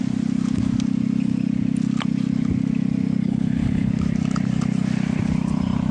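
A small engine running steadily at a low, even pitch. Over it, a knife taps lightly on a wooden cutting board a few times, one sharp tap about two seconds in.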